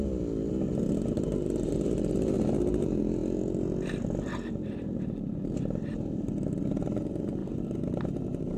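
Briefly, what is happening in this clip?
Single-cylinder two-stroke Yamaha RX-series motorcycle engine being ridden, its revs rising and falling over and over with throttle and gear changes.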